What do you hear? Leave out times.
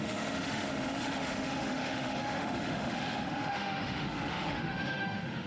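Airbus A320neo's two CFM LEAP-1A turbofan engines at takeoff power as the jet climbs out and passes overhead. A building rumble with a high fan whine that slides down in pitch as it goes by.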